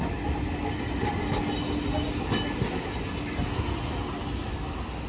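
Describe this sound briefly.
Hiroshima Electric Railway 1900-series streetcar (No. 1901) rolling slowly past close by, a steady low rumble with a held hum.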